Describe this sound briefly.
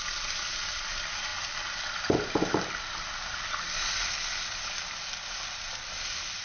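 Beef stock hitting the hot oil and garlic in a casserole pot and sizzling steadily, while a wooden spoon stirs and scrapes the pan bottom to deglaze it.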